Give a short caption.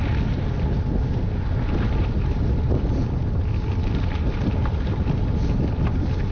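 Wind buffeting the microphone of a camera on a moving bicycle, a steady low roar, with the tyres crackling over loose gravel.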